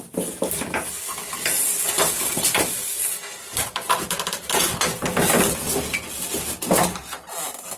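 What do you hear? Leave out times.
Small pieces of scrap wood clattering and rubbing together as they are gathered up by hand, with irregular knocks of tools being handled.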